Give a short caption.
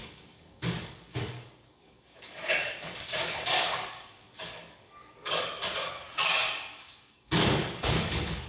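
Kitchen handling noises: cupboard doors knocking shut and things being taken out and set down on the counter.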